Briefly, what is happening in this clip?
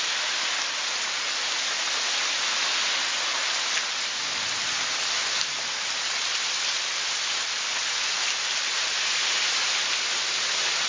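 Rain falling steadily during a thunderstorm.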